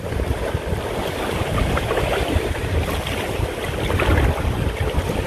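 Wind buffeting the microphone in low, uneven gusts over the steady wash of sea waves.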